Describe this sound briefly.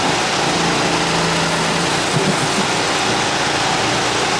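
Craftex mini portable dust collector (3/4 HP blower) running steadily, a constant motor whir and air rush as it pulls sawdust through the hose.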